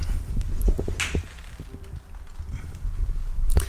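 A few faint, sharp clicks, the clearest a little over a second in, over a low rumble.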